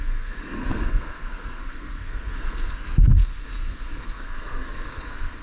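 Wind rumbling on a GoPro's microphone over a hiss of shallow water, with one low thump about three seconds in.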